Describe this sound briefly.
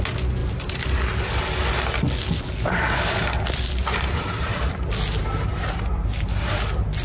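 Gloved hands crumbling and scraping wet old potting soil off the root ball of an apple tree being repotted: crackling, scraping and rustling.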